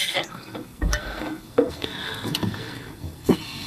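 A steady hissing noise that cuts off sharply about half a second in, followed by scattered knocks and clicks of hands handling hoses and fittings in a boat's locker.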